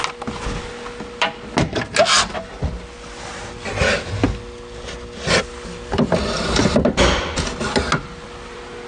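A string of clicks, knocks and rubbing as the glove box's push-button latch is pressed and its door is opened and handled.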